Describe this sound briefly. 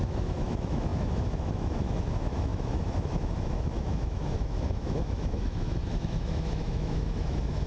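Triumph Speed Four's 600 cc inline-four engine accelerating hard through the gears.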